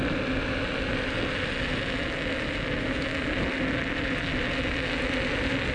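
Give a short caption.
Inmotion V10F electric unicycle rolling steadily on coarse asphalt: tyre noise and wind on the low-mounted microphone, with a steady hub-motor hum and a faint whine that drifts slightly up and down in pitch.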